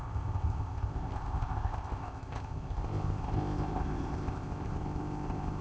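Motorcycle engine running under way, heard from the rider's seat; the sound is uneven for the first few seconds, then settles into a steady even note from about three seconds in.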